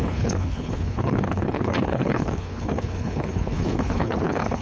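VIA Rail passenger train rolling past, wheels clicking and clattering on the rails in quick irregular strokes over a steady low rumble, with wind buffeting the microphone.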